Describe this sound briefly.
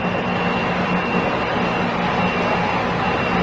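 Interior running sound of a JR Kyushu 813 series electric train's motor car travelling at a steady speed: a constant hum from the motors and gears over wheel-on-rail noise, with no rise or fall in pitch.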